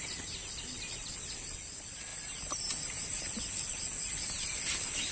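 An insect chirping in a steady, high-pitched, pulsing rhythm, about six or seven pulses a second.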